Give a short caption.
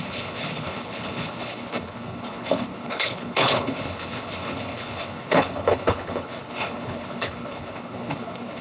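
Kitchen tap running into a sink in stretches, with dishes and pans clattering now and then.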